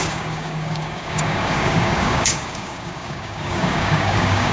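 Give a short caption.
Side cutters snipping the tails off nylon zip ties.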